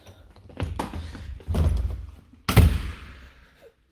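A door being opened and shut: a few softer knocks and rattles, then one loud thud a little under three seconds in that echoes briefly off the hard walls and floor.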